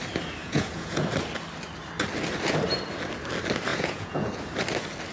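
Sleeping bag being shaken out, its nylon fabric rustling and flapping, with several sharp snaps as it is whipped through the air.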